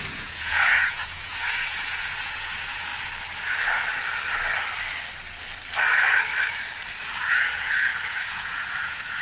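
A stream of water splashing steadily onto the plastic motor housing and grille of a stand fan, swelling louder several times as it goes.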